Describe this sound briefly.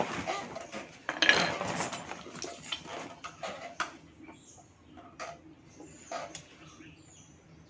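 Plastic impeller and diffuser stages of a submersible borewell pump clicking and clattering as they are handled and fitted onto the pump shaft.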